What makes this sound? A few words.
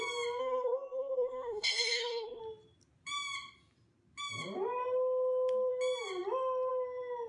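dog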